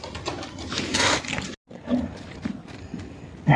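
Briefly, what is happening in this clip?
A dog making sounds close to the microphone.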